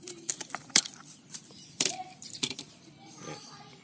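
Hand pruning shears snipping through the stalk of a cycad leaf: a series of sharp clicks, the loudest about a second in and again about two seconds in.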